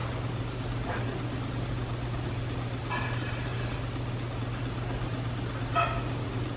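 Room ambience: a steady low hum under a soft, even hiss. Two short, high chirps or squeaks come about three and six seconds in.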